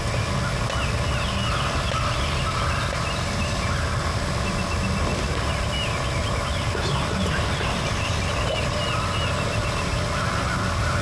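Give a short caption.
Wild turkey gobbling faintly several times.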